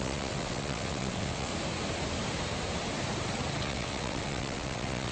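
Loud, steady rushing of a fast glacial mountain stream, starting abruptly just after the beginning.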